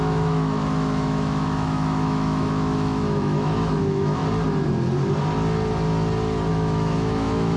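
Car engine held at high, steady revs during a burnout. The pitch dips briefly about halfway through, then climbs back.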